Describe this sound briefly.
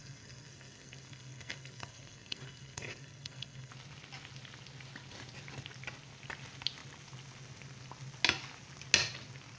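Moroccan beignets frying in shallow oil in a nonstick pan: a steady sizzle with small crackles over a low hum.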